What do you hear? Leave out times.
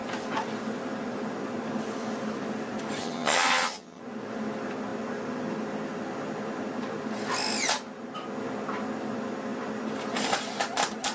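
Makita cordless impact driver driving screws into wood in several short bursts, over a steady machine hum.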